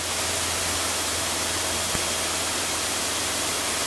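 Steady cabin noise of a single-engine light aircraft in flight: a low engine and propeller drone under airflow hiss, fading in over the first half second and then holding even.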